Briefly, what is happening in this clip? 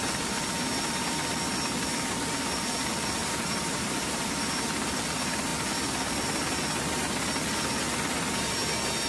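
Steady in-flight roar of the HC-130N tanker's turboprop engines and rushing air, with a thin, steady high whine running through it.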